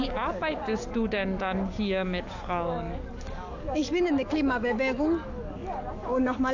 outside the VHS, Platz der Deutschen Einheit, Hamm, Germany - Amanda Luna zum Klimakampf indigener Frauen in Peru
“Violence against women” locally and in other countries, this was the alarm raising topic of the evening. A fire alarm went off and cut the already pandemic-style brief event further but, luckily, the mic was at hand for a spontaneous live interview with the last presenter in front of the building, while the fire brigade marched in…